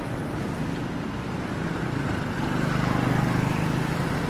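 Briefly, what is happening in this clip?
Street traffic: a steady wash of vehicle engines and tyres, with vehicles passing close and growing louder a couple of times in the later part.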